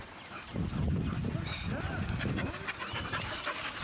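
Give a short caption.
American Eskimo dog panting as it runs and plays with other dogs, with people's voices talking indistinctly in the background.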